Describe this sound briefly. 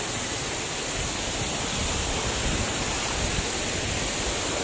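Steady rush of a tall waterfall, about 120 ft high, falling onto rocks.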